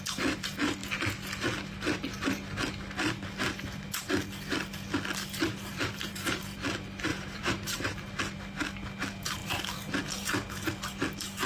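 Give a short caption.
Hard, clear ice cubes being crunched between the teeth.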